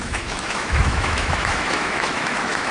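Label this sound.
audience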